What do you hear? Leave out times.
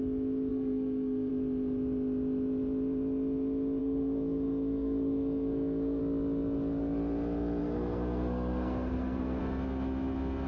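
Yamaha YZF-R1M's crossplane inline-four at speed on a racetrack, heard from a camera on the bike.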